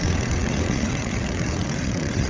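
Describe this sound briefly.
Riding noise from a bicycle on brick paving: wind rumbling on the microphone and the tyres rolling over the pavers.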